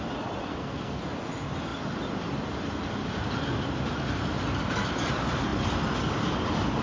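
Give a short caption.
Freight train of loaded flatcars rolling steadily past: a continuous rumble of steel wheels on rail with clickety-clack over the joints, and a few brief faint squeals from the wheels.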